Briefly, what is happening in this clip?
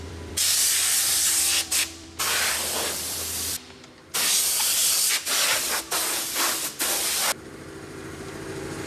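Compressed-air blow gun firing blasts of air.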